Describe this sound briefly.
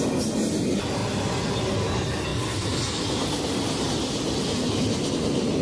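Double-stack intermodal container train passing close by: a steady, loud rush and rattle of the well cars' wheels on the rails, with thin high tones from the wheels coming and going.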